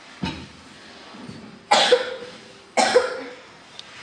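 A man coughing twice into a handheld microphone, heard through the PA, the two coughs about a second apart. A softer thump comes about half a second in.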